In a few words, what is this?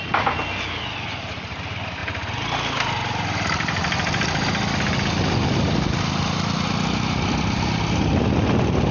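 vehicle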